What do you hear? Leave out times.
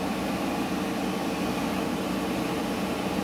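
Kellenberger 600U universal cylindrical grinder running, its motors and table drive giving a steady hum and whine under an even hiss.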